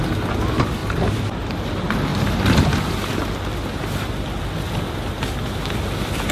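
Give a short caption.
Loaded fat-tyre e-bike and cargo trailer rolling over a dirt track and into long grass and undergrowth.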